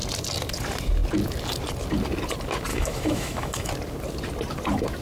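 A person chewing raw hairtail sashimi sliced with its bones, close to the microphone: small wet clicks and soft chewing sounds over a low rumble, with a low thump about a second in.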